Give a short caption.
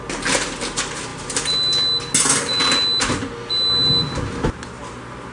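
Instant Pot IP-DUO control panel: button presses and handling clicks with three short high beeps as the sauté function is switched on and set to More.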